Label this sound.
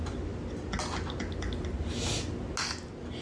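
cutlery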